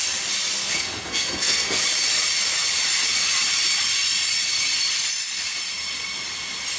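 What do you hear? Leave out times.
Freight train of covered hopper cars rolling past close by: a steady rumble and rattle of steel wheels on the rails, with a high squeal from the wheels running through it.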